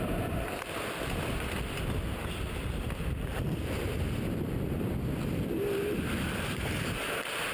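Steady rushing rumble of wind on a body-worn GoPro's microphone while skating, mixed with skate blades scraping the ice. A couple of sharp clicks come about half a second in.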